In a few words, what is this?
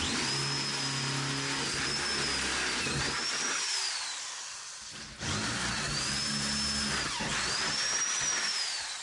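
drill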